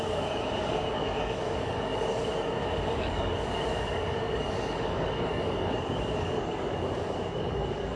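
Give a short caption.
Washington Metro subway train running close alongside the platform as it pulls into the station.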